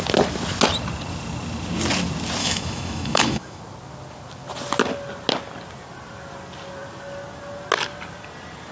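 Softball pitches smacking into a catcher's mitt: a series of sharp single pops, six in all, some close together.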